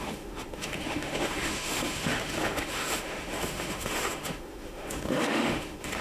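Jute (burlap) tote bag handled by hand: faint rustling of the stiff woven fabric and small clicks from its zipper as the inner zip pocket is pulled open. A louder brief rustle comes about five and a half seconds in.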